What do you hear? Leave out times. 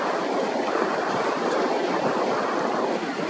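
Steady rush of wind on the microphone and sea water.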